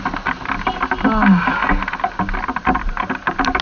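Rain falling, with drops striking close by in an irregular rapid patter. A faint voice is heard briefly about a second in.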